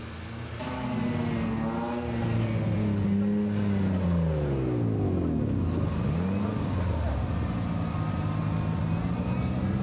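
Off-road rally vehicle engines revving hard, their pitch sweeping up and down again and again, with more than one engine heard at once.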